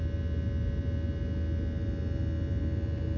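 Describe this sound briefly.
Boeing 737-800's CFM56-7B turbofan engines heard from inside the cabin during the climb after takeoff: a steady low rumble with a steady fan hum and several high whining tones above it.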